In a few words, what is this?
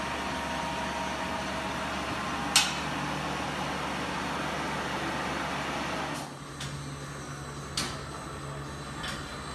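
mixer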